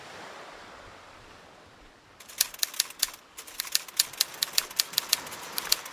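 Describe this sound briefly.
Sea surf washing steadily.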